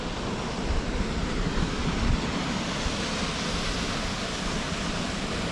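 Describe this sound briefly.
Wind buffeting the microphone, with a steady rushing hiss underneath.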